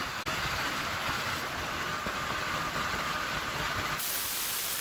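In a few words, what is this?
motorcycle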